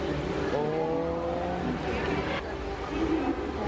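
A steady low rumble, with a long drawn-out vocal call about a second in that rises slightly and then holds its pitch.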